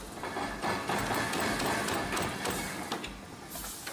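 Spring-mounted vibrating screen shaking round metal pieces across its wire-mesh deck: a dense, continuous metallic clatter.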